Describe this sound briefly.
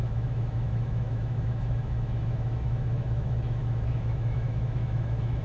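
Combine harvester's engine running with a steady, loud low drone as the machine drives off on the road.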